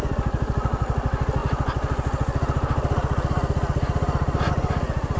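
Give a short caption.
Royal Enfield Classic 350's single-cylinder engine running under way on a dirt track, its exhaust beating in rapid, even pulses.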